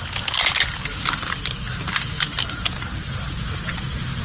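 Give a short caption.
Flex Seal tape being handled and pressed down, giving crinkling and sticky crackling.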